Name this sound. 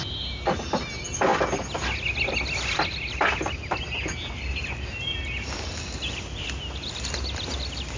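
birds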